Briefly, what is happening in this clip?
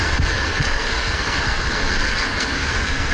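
Rushing whitewater washing around an inflatable raft, a steady noisy wash over a low uneven rumble.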